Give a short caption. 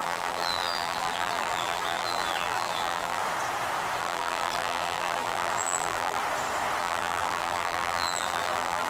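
Open-country ambience: a steady background hiss with small birds chirping and twittering, scattered short high calls throughout.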